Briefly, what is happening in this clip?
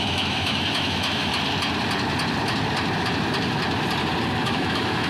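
Rice combine harvester running steadily as it cuts standing rice, its engine and threshing machinery making a dense mechanical drone.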